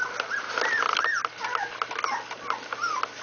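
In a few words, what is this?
puppy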